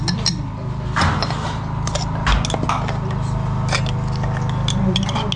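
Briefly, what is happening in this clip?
Repeated clinking of porcelain teapots, their metal lids and spoons as they are handled and filled, over a steady low hum.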